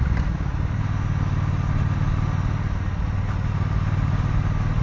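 Engine and exhaust of a 2018 Triumph Bonneville T120, a 1200 cc parallel twin, running steadily while the motorcycle rides along.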